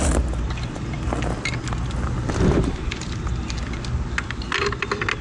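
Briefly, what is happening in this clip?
Hands handling e-bike wiring, cables and plastic plug connectors.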